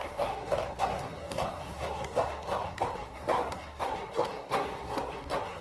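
Steel siding panel being cut along a marked line: an even, repeating crunch of metal being cut, about three strokes a second.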